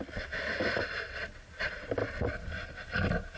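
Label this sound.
water splashing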